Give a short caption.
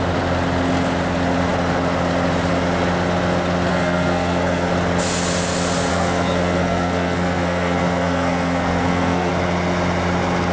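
Heavy diesel engine of a concrete mixer truck running steadily.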